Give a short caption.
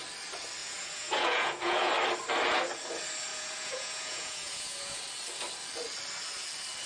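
Steady abrasive rubbing on wood, as in sanding a wooden chair by hand.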